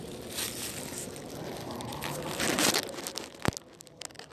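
Rustling, crackling handling noise on a phone's microphone, swelling twice, with one sharp click a little past three seconds in followed by a run of small clicks.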